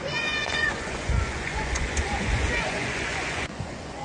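Mountain stream rushing as a steady hiss, with a short high-pitched cry just after the start and faint distant voices.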